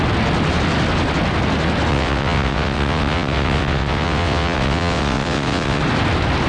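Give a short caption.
Gyroplane in flight: a steady, loud rush of wind buffeting the microphone over the drone of the engine and rotor, with no change throughout.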